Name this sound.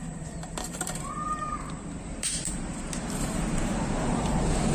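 bottle cap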